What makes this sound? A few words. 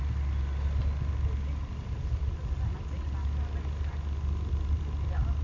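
wind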